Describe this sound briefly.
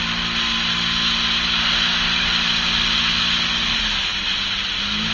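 CFMOTO CForce ATV engine running under way, its pitch rising and falling with the throttle, under loud wind and road noise.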